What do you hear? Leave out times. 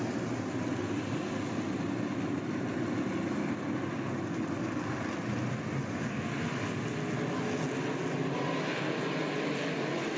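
A field of UMP dirt modified race cars, with small-block V8 engines, running hard around a dirt oval. Their engines blend into a loud, steady drone, rising and falling in pitch as cars pass.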